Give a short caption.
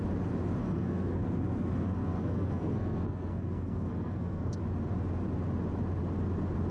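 Steady road noise inside a moving car's cabin: engine and tyre drone with a strong low hum, and a few faint clicks.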